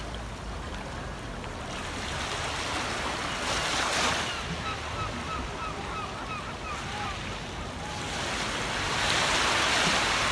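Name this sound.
waves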